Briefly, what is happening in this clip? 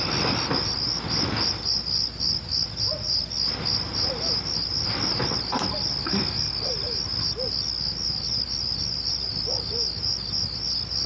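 Crickets chirping steadily, a faint fast-pulsing high trill.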